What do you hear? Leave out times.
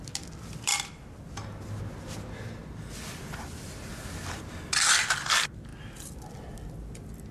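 Close handling of small objects and packaging: crinkling and rustling, with scattered sharp clicks and a few short rasping bursts.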